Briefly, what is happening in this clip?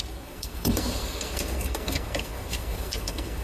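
Socket ratchet clicking as it turns a 12 mm flange nut off a car battery's positive terminal.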